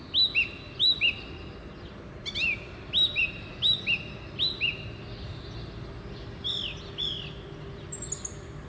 Площа Перемоги, Костянтинівка, Донецька область, Украина - Весенние птицы и насекомые
Пение птиц, насекомые. Звуки производства и утренний шум улицы
Donetska oblast, Ukraine, 10 April 2019